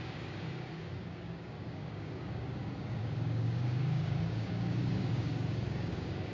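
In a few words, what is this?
background rumble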